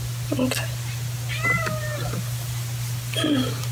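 Three short pitched vocal calls over a steady low hum: one about half a second in, a longer gliding one in the middle, and one near the end.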